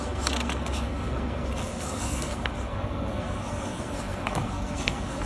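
Paper pages of a handmade journal being turned and handled: soft rustling with a few brief, crisp flicks of paper.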